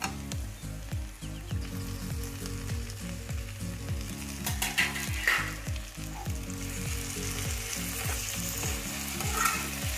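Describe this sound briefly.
Chopped onions and tomatoes sizzling in hot oil in a non-stick kadhai, stirred with a steel spatula that scrapes and clicks against the pan.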